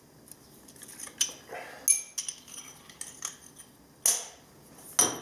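Steel wrench clinking and knocking against the bolt and pulley of a combine's Schumacher knife drive as it is fitted, a few sharp metallic clinks, the loudest about one and a half seconds in and again about four seconds in.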